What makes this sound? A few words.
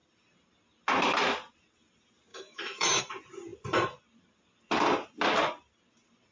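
stove pan support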